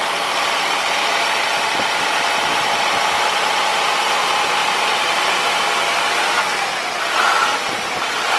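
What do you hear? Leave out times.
International DT466 inline-six diesel engine idling steadily, heard up close at the open engine bay, with steady high whining tones over the engine note.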